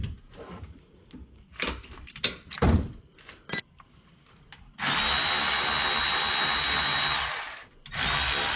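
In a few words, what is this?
power tool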